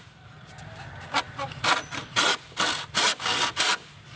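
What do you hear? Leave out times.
Bow saw cutting through a green bamboo pole in several spells of quick back-and-forth strokes, with short pauses between.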